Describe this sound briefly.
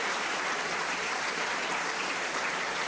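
Audience applauding, many hands clapping together in an even, dense patter.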